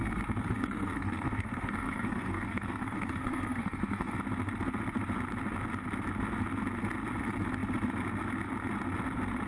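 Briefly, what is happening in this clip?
RC model P-47 Thunderbolt's motor and propeller running at high throttle, heard close up from a camera mounted on the plane.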